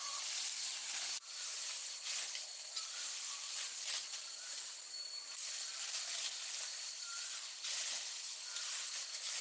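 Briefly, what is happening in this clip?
Grass and leafy undergrowth rustling and being cut with a hand knife, in many short irregular swishes and snaps, over a faint steady high-pitched tone.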